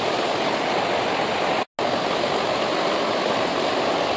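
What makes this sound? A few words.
river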